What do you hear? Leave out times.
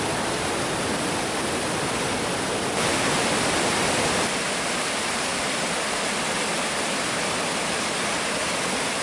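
Large waterfall in high flow after heavy rain: a steady, dense rush of white water pouring over granite ledges.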